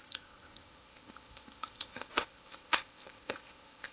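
A person chewing a bite of hot chicken wing: faint, irregular mouth clicks and smacks.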